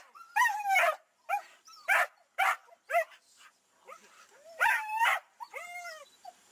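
Young Border Collie barking and yipping at sheep: a string of short, high-pitched barks and yips, with a brief pause about three and a half seconds in.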